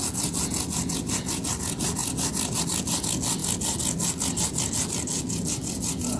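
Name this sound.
paint roller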